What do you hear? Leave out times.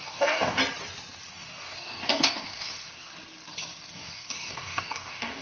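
Potatoes in poppy-seed paste frying in oil in a kadai, sizzling steadily while a silicone spatula stirs them and scrapes the pan, with a few louder scrapes and knocks. The paste is being fried dry until the oil separates.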